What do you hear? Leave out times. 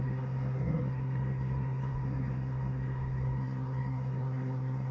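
Log truck's diesel engine running steadily as it drives the truck-mounted knuckleboom loader unloading logs, a constant hum with a strong low tone.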